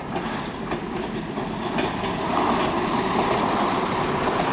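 Diesel railbus with a trailer car passing close by, its engine and wheels growing louder as it draws level, with wheel clicks over the rail joints.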